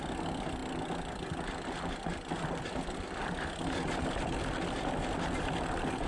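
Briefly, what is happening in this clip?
Mountain bike riding noise: a steady rumble of the bike rolling over rock, with frequent small rattles, clicks and knocks from the bike.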